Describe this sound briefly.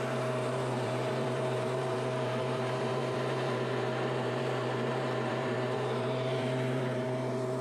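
Stihl two-stroke leaf blower running at a steady speed, blowing dry leaves.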